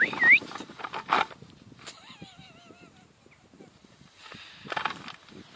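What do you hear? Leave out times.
A wire-haired dachshund whining.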